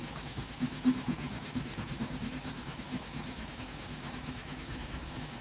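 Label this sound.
coloured pencil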